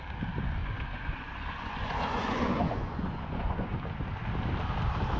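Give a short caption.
Wind buffeting the microphone over passing road traffic.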